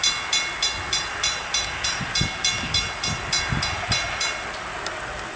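Railroad grade-crossing bell ringing in quick even strikes, about three a second, stopping about four and a half seconds in, over the low rumble and a few low thuds of the passing train.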